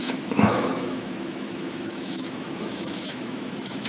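Cichy Custom Knives straight razor scraping through lathered stubble on the cheek during the first pass, in about five faint, short strokes.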